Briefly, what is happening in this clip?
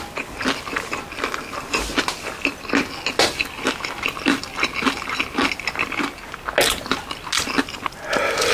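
Biting and chewing crispy breaded fried chicken: many irregular sharp crunches.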